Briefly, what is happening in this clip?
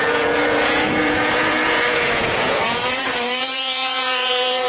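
Several small racing engines running together, their pitch sweeping up and down as the machines circle the oval.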